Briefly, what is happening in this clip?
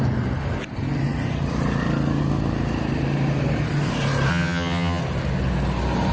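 Motor vehicle engine running close by in road traffic.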